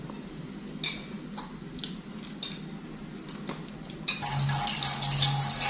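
A few light clinks and taps of kitchenware. About four seconds in, a steady sizzling hiss starts with a low hum under it: corn frying in a pan.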